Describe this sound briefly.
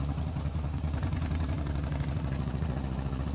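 Harley-Davidson V-twin motorcycle engine running under way, climbing in pitch as it accelerates early on and again later.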